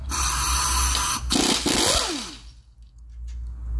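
Pneumatic impact gun running in short bursts on the engine's cylinder-head bolts, with a hiss of air. A falling whine follows about halfway through as the tool spins down.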